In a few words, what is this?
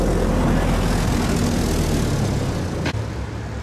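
engine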